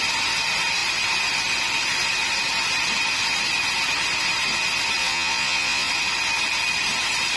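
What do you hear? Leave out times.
Large sawmill bandsaw running idle with its blade spinning but not cutting, a steady mechanical whine with a few held tones.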